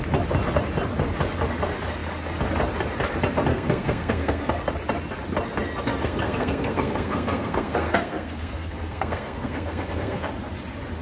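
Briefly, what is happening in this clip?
Excavators demolishing a concrete bridge.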